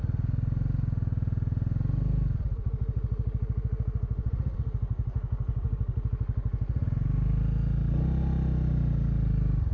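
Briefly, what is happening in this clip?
Motorcycle engine running at low riding speed.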